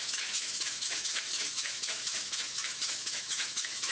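Hand pepper mill being twisted, grinding black peppercorns: a continuous gritty crunching with rapid clicks, several a second.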